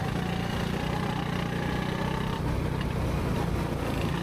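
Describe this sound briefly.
Go-kart engine running steadily under way, heard from the driver's seat, with a constant low hum and little change in pitch.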